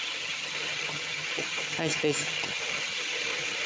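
Pot of soup simmering on the hob, a faint steady hiss of bubbling, with a short murmured word about two seconds in.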